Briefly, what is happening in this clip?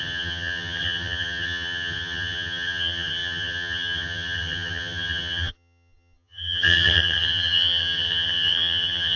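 Night chorus of frogs: a steady high-pitched calling that runs on through three separate clips, broken by two short silences.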